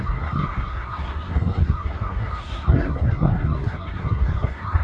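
Several emergency-vehicle sirens sounding at once in a fast up-and-down yelp, their wails overlapping, over a steady low rumble.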